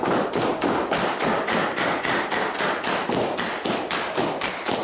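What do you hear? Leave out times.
A group of men's voices chanting and calling out together.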